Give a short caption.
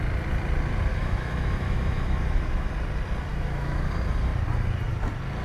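Honda Rebel 300's single-cylinder engine running as the motorcycle is ridden.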